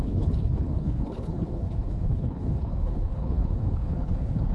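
Wind buffeting the microphone as a dense low rumble, with a faint steady hum in the middle seconds and a few light paper rustles in the first second or so.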